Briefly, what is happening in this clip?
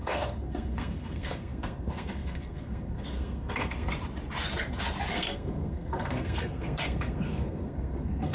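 Scattered small clicks, rubs and knocks of a gloved hand handling a light bulb and fitting it into a plastic lamp receptacle.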